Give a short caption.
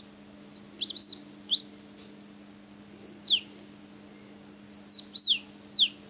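A chick calling from inside its unhatched egg: short, high peeps that slide down in pitch, coming in irregular runs of one to three with short gaps between.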